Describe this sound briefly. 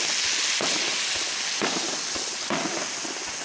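Aerial fireworks shells bursting.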